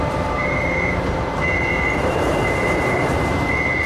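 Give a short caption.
Kaohsiung MRT train door-closing warning.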